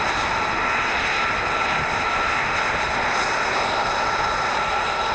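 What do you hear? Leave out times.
F-35A Lightning II's single Pratt & Whitney F135 turbofan running at low taxi power: a steady jet roar with a steady high-pitched whine over it.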